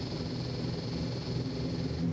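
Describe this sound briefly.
Chevrolet 454 big-block V8 with Holley multi-port fuel injection running on an engine dyno.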